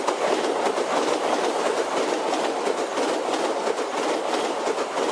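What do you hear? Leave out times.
Train running on rails, wheels clattering over the track. The sound changes abruptly several times.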